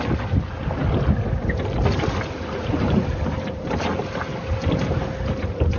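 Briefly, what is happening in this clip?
Wind buffeting the microphone over water noise from a rowing boat on the river, with a steady hum underneath.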